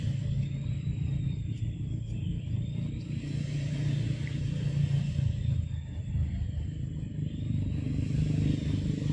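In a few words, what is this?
rumble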